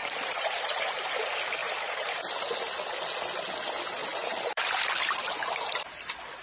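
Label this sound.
water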